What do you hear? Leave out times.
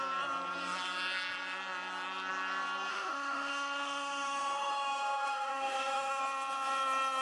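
Gasoline RC racing boat's small two-stroke engine running at high revs, a steady high-pitched drone whose pitch dips and climbs again several times as the throttle is eased and opened through turns.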